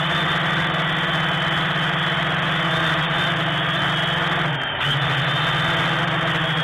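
DJI Phantom quadcopter's electric motors and propellers whirring loudly and steadily, close to the drone's own onboard camera. The pitch dips briefly about four and a half seconds in, then picks up again.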